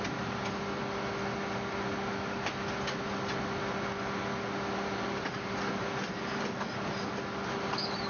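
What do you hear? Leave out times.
GEU-20 (GE U20C) diesel-electric locomotive's engine running steadily as the locomotive rolls along the yard track.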